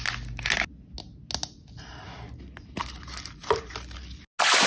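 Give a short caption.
Plastic wrapper of an L.O.L. Surprise ball being torn open along its tear strip: a long run of crinkling, crackling tearing noises.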